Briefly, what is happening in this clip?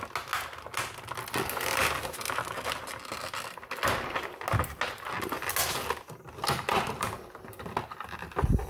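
Clear plastic packaging crinkling and rustling as a power bank is handled inside it, with many irregular sharp clicks and taps.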